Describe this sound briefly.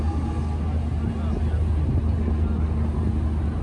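A steady low motor hum over the chatter of a crowd on a busy street.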